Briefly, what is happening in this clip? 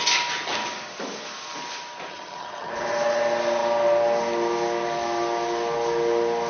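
Elevator machinery running as the car travels up one floor.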